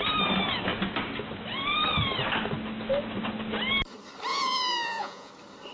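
Kittens meowing: two high meows that rise and then fall in pitch over a steady hum and noisy background, then, after an abrupt change to a quieter recording about four seconds in, a different kitten gives one longer meow that falls in pitch, with another starting near the end.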